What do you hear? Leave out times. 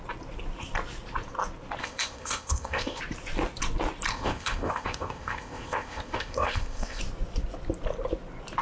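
Close-miked chewing and wet mouth sounds of a person eating braised pork belly: constant small clicks and smacks, with a few louder bites and slurps.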